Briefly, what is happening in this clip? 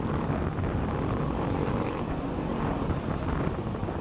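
Wind rushing over the microphone of a camera carried on a moving fixed-gear bicycle, with road noise, a steady loud low rumble throughout.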